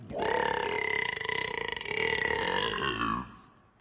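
A man's long burp, held at a steady pitch for about three seconds and trailing off near the end.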